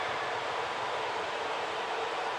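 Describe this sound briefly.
Ambience of a youth football match in a large indoor hall: a steady hum and hiss.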